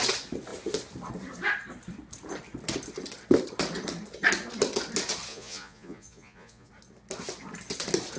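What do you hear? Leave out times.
A large poodle and a puppy playing rough: scuffling and paws on a wood floor in irregular bursts, with a few brief dog whimpers.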